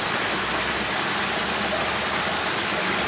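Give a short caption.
Spring water spilling from a cave mouth and cascading down rocks into a pool: a small waterfall's steady splashing.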